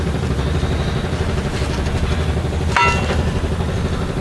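One sharp, ringing clink about three seconds in, something hard being knocked, over a steady low outdoor rumble.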